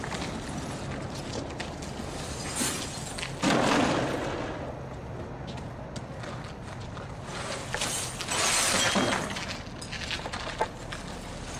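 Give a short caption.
Shattered car windshield glass crackling and crunching as the broken sheets are lifted, bent and dragged over the ground.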